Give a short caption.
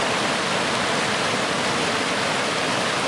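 Fast floodwater rushing and churning white along a wooden boat's hull, a loud, steady rush.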